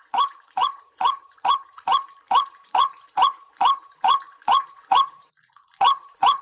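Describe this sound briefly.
White-breasted waterhen calling.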